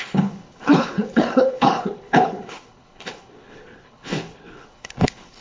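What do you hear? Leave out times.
A man coughing and gasping.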